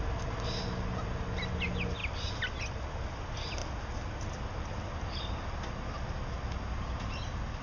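Five-week-old chickens peeping: short, high chirps that come in quick clusters at the start and again one to two seconds in, then scattered single chirps. Under them is a low steady hum that stops about two seconds in.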